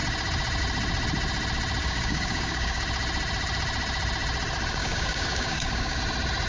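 Minnow bucket's small aerator pump buzzing steadily, with an even electric whine of several pitches held level throughout. Two faint clicks come through, one about five seconds in and one near the end.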